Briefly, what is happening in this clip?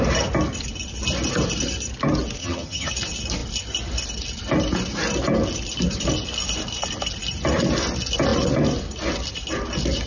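Silicone spatula stirring a thick melted chocolate mixture in a stainless steel saucepan: irregular scrapes, knocks and sticky squelches against the pot.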